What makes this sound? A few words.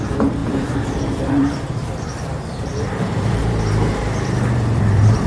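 vehicle engine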